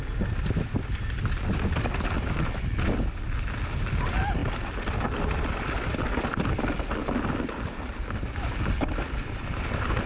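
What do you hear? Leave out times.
Wind rushing over an action camera's microphone while riding a mountain bike down a dirt singletrack, with the tires rumbling over the trail and scattered knocks and rattles from the bike over bumps.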